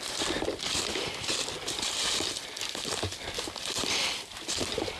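Irregular footsteps on dirt with rustling of brush and gear as a person walks along a narrow trench.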